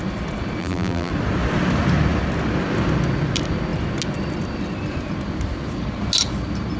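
Knife blade scoring the soft flesh of a peeled banana, a faint scraping, over a low steady background rumble. About six seconds in, one sharp click, the loudest sound, as metal tackle or the knife is handled.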